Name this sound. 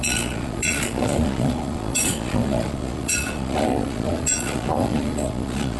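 fork and bowl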